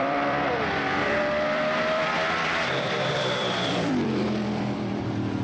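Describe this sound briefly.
Drag racing car engines revving hard.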